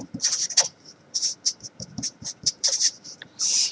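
Felt-tip marker writing on paper: a quick run of short, high-pitched scratchy strokes, with a brief pause about a second in and a longer stroke near the end.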